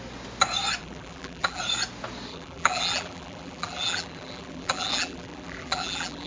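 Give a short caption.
Knife edge drawn down the flat faces of the fine white ceramic rods of a Spyderco Sharpmaker, alternating sides of the V.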